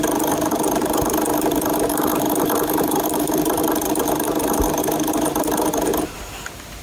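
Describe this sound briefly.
Newly fitted electric can motor and gear drive of a Fulgurex 050TQ model steam locomotive running the chassis on a test stand: a steady whir from the motor and the turning wheels and side rods.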